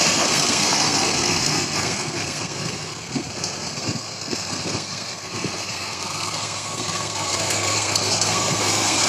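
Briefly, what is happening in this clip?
Two-wheel power tiller's diesel engine running steadily and loud under load as it tills soil.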